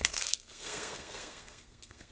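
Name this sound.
card pack wrapper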